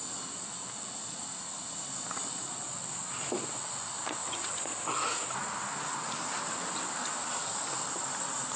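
Evening insect chorus, a steady high-pitched trill, with two short clicks about three and a half seconds in.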